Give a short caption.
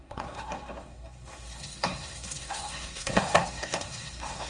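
Sliced onions sizzling in oil in a frying pan.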